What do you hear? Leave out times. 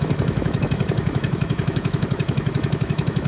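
Outrigger fishing boat's engine running steadily under way, a fast, even pulsing beat that does not change.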